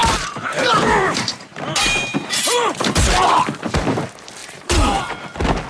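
A sword fight: men grunting and groaning between several heavy thuds of blows, with a brief high ringing about halfway through.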